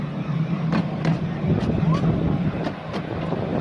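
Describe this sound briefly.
Miniature railway train on the move: a small engine running steadily with irregular clicks and knocks from the running gear on the track.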